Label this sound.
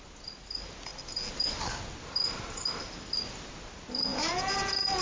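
cat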